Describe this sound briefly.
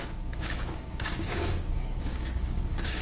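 Plastic spatula scraping thick homemade soap batter out of a plastic bowl: a string of short, soft scrapes.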